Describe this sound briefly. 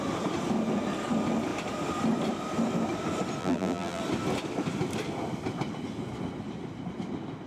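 A London Underground Central Line 1992 stock train pulling out, its traction motors whining steadily higher in pitch as it gathers speed.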